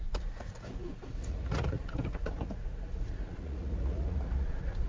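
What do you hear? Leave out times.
Subaru Forester Sport with its 2.5-litre boxer engine, running as the car moves off and drives on a dirt road. A steady low rumble of engine and tyres.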